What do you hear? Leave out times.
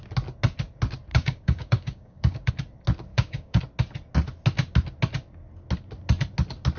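Typing on a computer keyboard: a continuous run of key clicks.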